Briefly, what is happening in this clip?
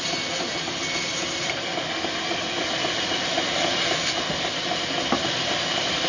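Sawmill band saw running and cutting lengthwise through a banyan log: a steady machine drone with a strong hiss from the blade in the wood. The hiss shifts in level a few times as the log is fed.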